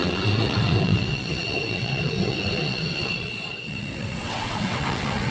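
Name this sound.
jet engine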